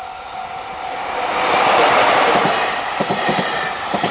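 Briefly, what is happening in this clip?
Japanese level-crossing warning bell ringing in a steady, regular ding.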